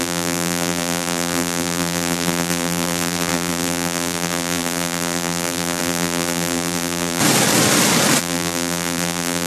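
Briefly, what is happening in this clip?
Heavy rain falling on a moving car's roof and windscreen, heard from inside the cabin, steady throughout along with the hiss of tyres on the flooded road.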